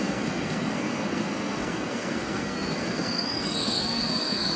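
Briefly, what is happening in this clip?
Jayabaya passenger train running into the station with a steady rumble.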